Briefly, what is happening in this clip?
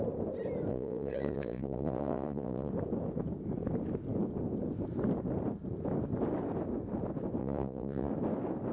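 Canadian Coast Guard hovercraft running, its engines and propeller fans making a loud, steady drone.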